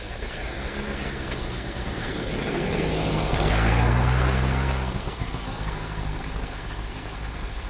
楊梅市富岡里, Taoyuan County - in the Abandoned factory
in the Abandoned factory, Birdsong sound, Cicadas sound, Traffic Sound, Far from the Trains traveling through
Yangmei City, Taoyuan County, Taiwan, 6 August 2014